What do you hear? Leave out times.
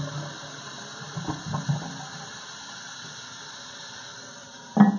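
Toilet tank refilling after a flush.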